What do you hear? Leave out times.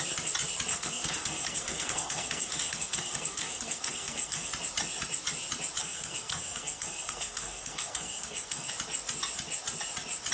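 Stuart S50 model horizontal steam engine running fast on compressed air: a rapid, even patter of exhaust puffs and clicking motion work over a steady hiss.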